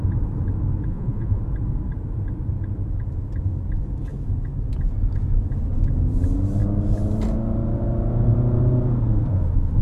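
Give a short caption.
Cabin rumble of a 2022 Infiniti QX55 cruising at about 40 mph: steady road and tyre noise with its 2.0-litre variable-compression turbo engine underneath.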